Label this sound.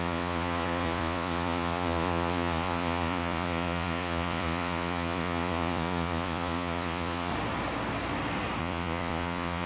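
road traffic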